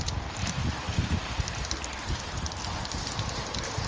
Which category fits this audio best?
Soundscapes > Urban